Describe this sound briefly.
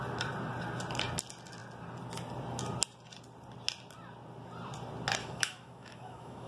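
Light clicks and knocks of a toddler handling a wooden pound-a-peg bench toy, its wooden pegs and a small metal tool, about seven scattered taps.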